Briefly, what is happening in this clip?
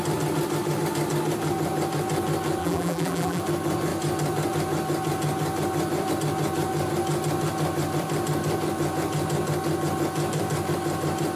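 CNY E900 computerised embroidery machine stitching a test design, its needle running in rapid, even strokes while the hoop is moved under it.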